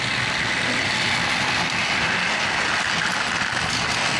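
Battery-powered Trackmaster toy trains running: a steady whir of small electric motors and plastic gears, with a few light clicks in the second half.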